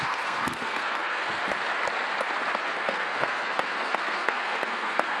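Concert audience applauding steadily, a dense patter of many hands clapping.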